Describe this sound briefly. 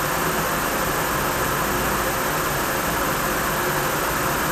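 Steady, even hiss of room noise with a faint, very high steady whine; no separate inhale, exhale or coil sizzle stands out.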